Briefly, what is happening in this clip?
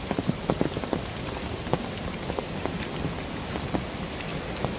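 Mountain stream cascading: a steady rush of water over rocks with many small splashes and drips.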